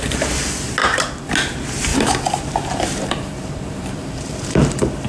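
Light clicks and knocks of a plastic black-pepper jar, its cap and a small spoon being handled over a mixing bowl, about five sharp taps, the loudest about a second in and two close together near the end.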